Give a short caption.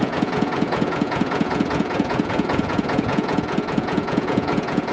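Diesel engine, a converted generator engine, running steadily with a rapid, even firing beat while it drives a sugarcane crusher's rollers as cane is fed through.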